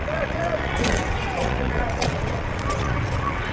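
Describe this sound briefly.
Ball hockey game heard from the stands: distant players' voices calling out, a few sharp clacks of sticks and ball on the court, and a steady low hum underneath.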